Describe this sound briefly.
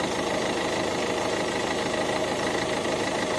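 Ford C-Max 1.6 TDCi four-cylinder diesel engine idling steadily, fully warmed up, heard close up in the open engine bay.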